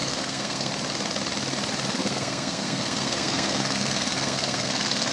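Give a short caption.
Light helicopter hovering and setting down on a landing pad, its turbine and rotors running loud and continuous over a steady low hum.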